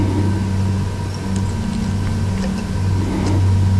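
A low, steady hum, with a few faint light clicks from hands working thread over a foam fly body at the vise.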